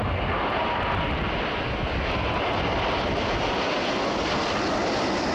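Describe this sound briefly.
British Airways Airbus A380 on final approach.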